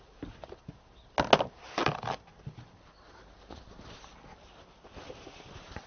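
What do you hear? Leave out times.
Scattered light clicks and knocks.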